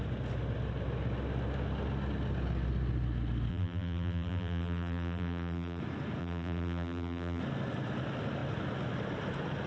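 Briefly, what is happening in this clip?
Two Toyota LandCruisers driving slowly past at close range.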